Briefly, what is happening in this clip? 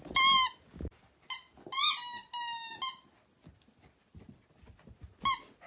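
Squeaky dog toy squeaked repeatedly as a miniature schnauzer puppy chews it: about five high squeaks.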